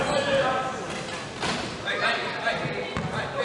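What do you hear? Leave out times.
Wheelchair basketball game sound in an echoing sports hall: a basketball dribbled on a wooden court, with players' shouts and calls among some sharp knocks.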